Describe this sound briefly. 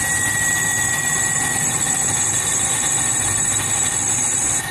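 1940s Sheldon engine lathe running steadily with the chuck spinning while a parting tool is fed in on the cross feed to cut off the workpiece. A thin squeal from the cut comes and goes over the machine's hum.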